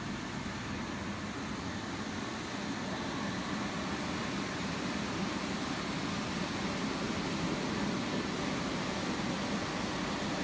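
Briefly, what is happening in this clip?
Haitian XL200 automatic rollover car wash machine running over a car: a steady rushing noise of its rotating brushes, spray and motors.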